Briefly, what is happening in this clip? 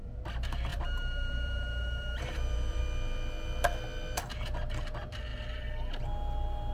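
Canon Selphy CP1300 dye-sublimation photo printer running, its motors giving a steady pitched whine in separate runs.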